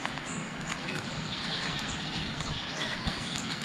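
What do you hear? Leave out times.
Birds chirping and singing faintly.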